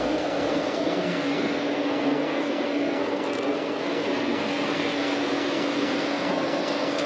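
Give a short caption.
Steady machine hum with a rushing fan noise and one steady low tone, as from bakery oven and ventilation fans.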